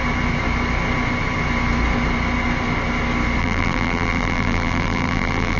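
Steady background hum and hiss with a few constant tones and a low rumble, unchanging throughout: machine-like room noise.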